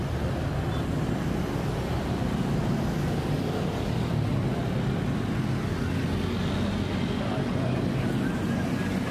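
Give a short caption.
Boeing 737-900ER's CFM56-7B turbofan engines at takeoff thrust as the jet accelerates along the runway: a steady, broad rush of jet noise.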